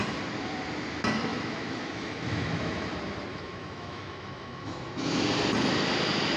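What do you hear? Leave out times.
Factory shop noise: a rushing hiss that swells and fades, with several sharp metallic knocks like hammer blows scattered through it.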